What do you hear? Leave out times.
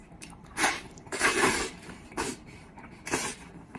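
Close-miked eating of soft, fatty soy-braised meat: wet chewing, lip smacking and sucking, heard as many irregular small clicks and squelches.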